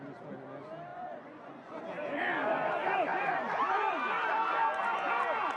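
Football crowd and sideline players shouting and cheering, many voices at once, swelling much louder about one and a half seconds in.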